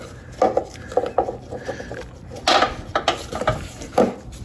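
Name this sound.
hand tool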